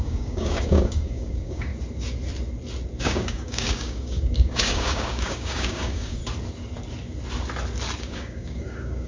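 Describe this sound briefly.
Scattered rustles, clicks and scrapes of fabric and plastic fittings being handled and fastened on a Wonderfold W4 Elite stroller wagon during assembly, with a few sharper clicks spread through. A steady low rumble runs underneath.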